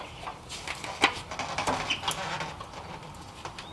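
Scattered light plastic clicks and taps as a wiring-harness connector and its clip are unclipped from the radiator cooling fan motor, with a short rising squeak near the end.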